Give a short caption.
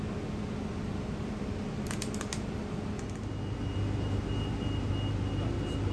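City bus heard from inside while riding.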